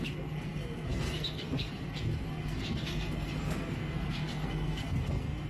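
Interior running noise of a Changi Airport Skytrain, a rubber-tyred automated people mover, moving along its elevated guideway: a steady low hum with scattered light clicks.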